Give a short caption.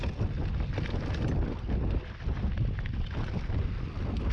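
Wind buffeting the microphone on a fast mountain bike descent, over the rumble of knobby tyres on a dusty dirt trail, with frequent small knocks and rattles from the bike over bumps.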